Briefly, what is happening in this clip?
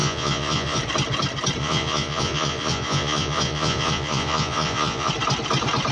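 Engine of a motorized outrigger fishing boat running steadily, a loud, fast, even pulsing.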